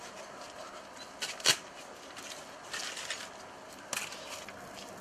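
A wood fire being lit in a boiler's firebox: a few sharp snaps and rustles from dry brush kindling, the loudest snap about one and a half seconds in, over a faint steady background.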